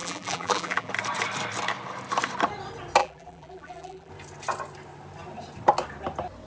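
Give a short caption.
A knife cutting a lemon on a wooden chopping board.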